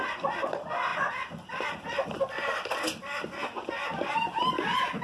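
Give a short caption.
A flock of hens clucking and calling over one another while feeding, many short overlapping calls. A few sharp taps come through, from beaks pecking at feed in a plastic pan.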